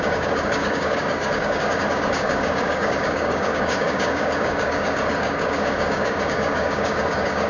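Diesel freight locomotives idling, a steady engine sound that holds at one level without revving up or down.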